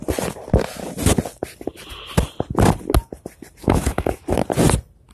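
Close handling noise of a phone: rubbing against its microphone and a series of sharp knocks and taps, stopping abruptly about four and a half seconds in.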